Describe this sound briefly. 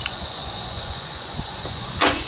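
Several sharp clicks and knocks around the parked motorcycle.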